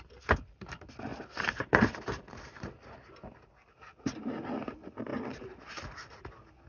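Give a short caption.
Paper rustling and scraping as a greeting card and its envelope are handled, with scattered light taps and clicks.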